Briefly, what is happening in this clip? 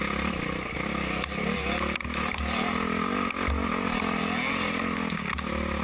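Dirt bike engine running hard under the rider's throttle, its pitch rising and falling, heard close up on the moving bike. Clatter and knocks sound out as the bike rides over the rough trail.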